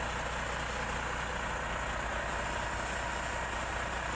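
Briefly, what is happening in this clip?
Volvo FM prime mover's diesel engine idling steadily.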